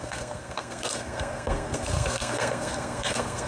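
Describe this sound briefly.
Spatula scraping butter-flavored Crisco shortening off its wrapper into a stainless steel mixing bowl: scattered light clicks and taps of the spatula against the bowl and wrapper, over a faint low hum.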